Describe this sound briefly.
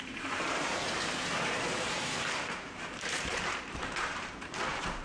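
Rustling and scrubbing noise from work on a tile floor.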